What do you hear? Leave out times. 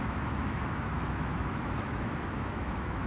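Steady outdoor background noise, an even hiss and hum with no clear pitch.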